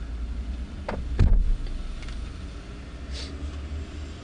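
Low steady rumble inside a parked car, with one heavy thump about a second in, as a car door slams shut.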